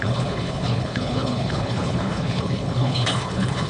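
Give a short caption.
Rice-cake pancakes sizzling in oil on a flat iron griddle, over a steady low hum. About ten sharp clinks come at irregular intervals as a metal spatula and round press tap and scrape the griddle.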